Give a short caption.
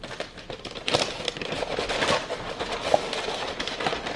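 Stiff paper wrapping, not tissue, crinkling and rustling as it is unfolded and pulled out of a cardboard box.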